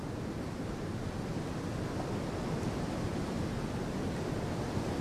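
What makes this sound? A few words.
wind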